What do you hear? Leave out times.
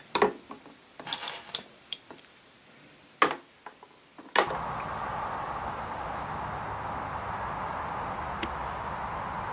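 Hard plastic toy parts clicking and knocking against a plastic tub as they are set down in a hydrogen peroxide bath, in irregular clusters of sharp taps.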